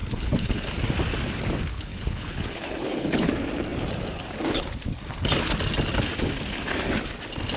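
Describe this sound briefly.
Wind buffeting the microphone, a loud, gusty rumble that swells and drops irregularly.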